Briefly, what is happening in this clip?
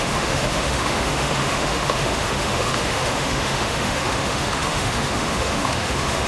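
Steady patter and hiss of water drops falling all over a pool's surface, like rain on water.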